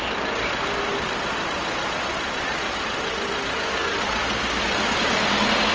Great Northern Mall, Belfast, UK - Great Victoria Street
Recording of suitcase traveller, groups chatting, vehicles passing, taxi stalling/driving away, footsteps, pedestrian cross lights, a phone ringing in a vehicle, child talk, emergency vehicle distant siren.